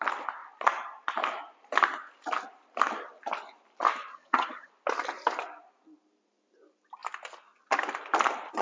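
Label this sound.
animal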